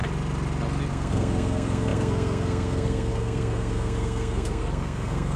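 Suzuki outboard motor running steadily on a lobster boat, with a higher steady hum joining about a second in and fading near the end.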